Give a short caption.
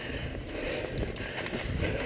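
Mountain bike ridden fast over a dirt forest singletrack, heard from a handlebar-mounted camera: a continuous rumble and rattle of the tyres, frame and mount over the rough ground, with sharp knocks now and then as it hits roots and bumps.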